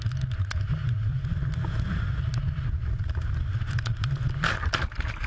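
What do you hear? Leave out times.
Strong typhoon wind buffeting the camera microphone as a steady low rumble, with rain and spray ticking on the camera.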